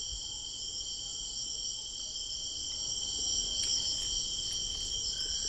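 Night chorus of crickets: a faint, steady, high-pitched chirring in several layers, with a lower insect tone joining near the end.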